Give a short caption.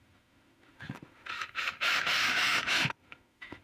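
Cordless drill working pine boards.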